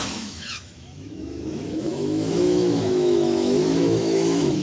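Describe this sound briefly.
Drag-race Buick Grand National doing a smoky burnout, its engine revving hard under a rising whine.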